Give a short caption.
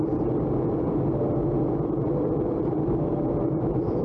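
Steady cabin noise of a Boeing 737-400 in flight, heard beside the wing-mounted CFM56-3 turbofan: a constant engine drone mixed with rushing airflow.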